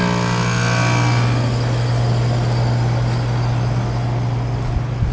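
Troy-Bilt lawn mower's small petrol engine running at a steady speed.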